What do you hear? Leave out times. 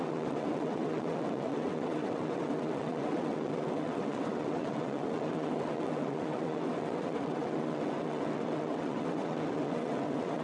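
Steady cabin noise of an Airbus A320 in flight after takeoff: its jet engines and the air rushing past the fuselage make an even, unchanging rush.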